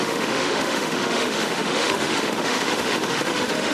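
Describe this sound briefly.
A fireworks display going off without a break, its bursts and crackle merging into one continuous din.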